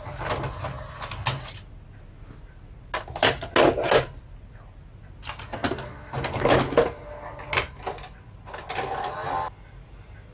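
Motorised cassette drawer of a Hitachi VT-S1000 S-VHS VCR running open, then a few sharp clacks as a VHS cassette is set into it. In the last few seconds the mechanism runs again as the drawer takes the tape in.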